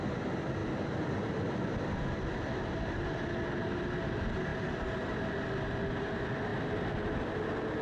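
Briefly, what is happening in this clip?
E956 ALFA-X Shinkansen test train pulling out of a station platform at close range: a steady rush of running noise from the passing cars.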